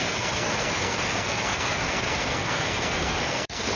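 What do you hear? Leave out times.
Rain-swollen stream rushing over boulders in white-water rapids: a loud, steady rush of water.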